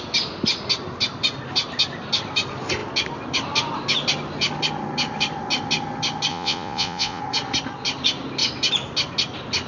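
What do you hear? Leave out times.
Great egret chicks begging at the nest.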